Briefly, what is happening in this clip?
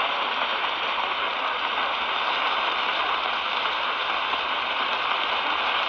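Steady hiss of AM static from a portable medium-wave radio tuned to 1260 kHz, with no programme audio coming through.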